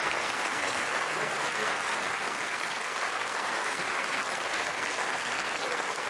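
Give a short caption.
A large crowd applauding steadily, many hands clapping together.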